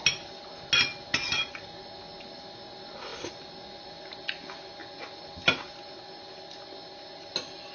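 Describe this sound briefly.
Metal spoon and fork clinking and scraping against a ceramic bowl while eating: about ten sharp clinks scattered irregularly, some ringing briefly, with quiet gaps between.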